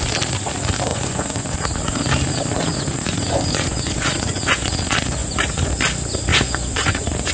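Footsteps in sandals on a dirt road, faint at first and growing louder toward the end, at about two steps a second as the walker comes closer. A steady high-pitched insect drone runs underneath.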